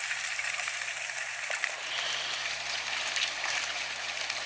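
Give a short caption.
Light rain pattering on the leaves and ground of a wooded trail, with scattered drips, over the faint low hum of a lifted Jeep Wrangler's engine idling up the trail.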